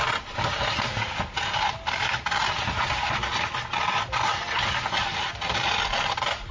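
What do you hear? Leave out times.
Stiff wrapping paper rustling and crinkling as it is cut with scissors and folded by hand, a dense run of irregular crackles and rubbing.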